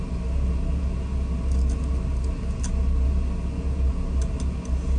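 Steady low rumble with a constant hum, and a few faint ticks about two seconds in and again near the end.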